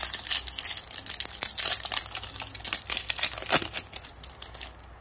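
A Bowman Chrome baseball card pack's wrapper being torn open at its crimped seal and crinkled, a dense run of sharp crackles that dies away about a second before the end.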